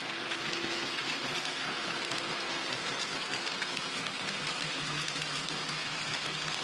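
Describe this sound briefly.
HO-scale model freight cars rolling past on the layout track.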